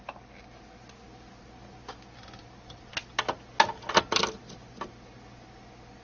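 Light clicking and tapping as a soldering iron and fingers work a wire onto a circuit board in a metal chassis: a few scattered clicks, then a quick cluster of taps from about two and a half to four and a half seconds in.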